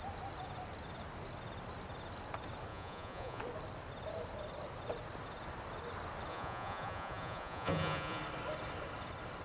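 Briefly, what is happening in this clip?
Crickets chirping in a steady, rapidly pulsing high trill.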